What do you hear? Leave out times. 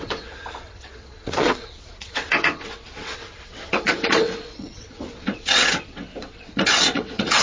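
Socket ratchet clicking in repeated short runs as the nut on a drive pulley of a Yardman ride-on mower's cutting deck is tightened.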